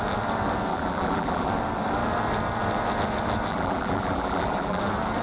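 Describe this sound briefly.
Cheerson CX-20 quadcopter's motors and propellers whirring, heard through its own onboard camera, with the pitch wavering up and down as the throttle changes.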